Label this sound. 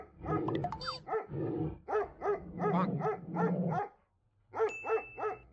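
dog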